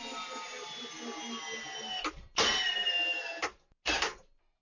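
Milwaukee M18 Fuel cordless hammer drill in low gear (speed 1) driving a 12-inch lag bolt into timber, its motor whine slowly sinking in pitch as the load grows. About two and a half seconds in comes a loud clunk; the motor runs on briefly and stops, followed by a couple of sharp knocks.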